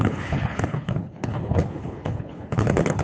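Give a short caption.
Aerial fireworks display: rapid, overlapping shell bursts booming and crackling almost without pause, with a few brief lulls.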